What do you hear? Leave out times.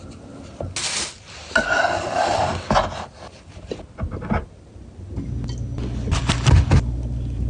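Raw whole shrimp being peeled by hand: small crackles and sharp clicks as the shell and legs are pulled away, over a steady low hum.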